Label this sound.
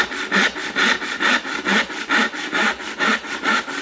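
hand saw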